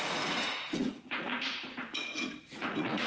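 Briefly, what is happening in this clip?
A wrench working the two 18 mm bolts on a Renault Clio II's front brake caliper bracket, and the bracket coming off the hub: loud metallic clanks and knocks, some ringing briefly.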